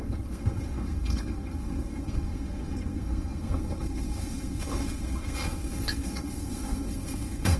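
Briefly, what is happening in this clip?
Inside the cabin of a Tobu 500 series Revaty limited express.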